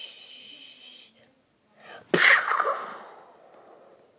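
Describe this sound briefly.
A child imitating a roller-coaster ride with his mouth.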